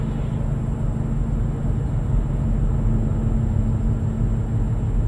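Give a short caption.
Road and engine noise inside a moving car's cabin: a steady low rumble of tyres and engine, with a few faint swishes of traffic going by.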